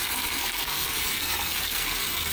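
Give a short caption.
Water trickling steadily as thin streams fall from holes in a PVC pipe into a small garden fish pond.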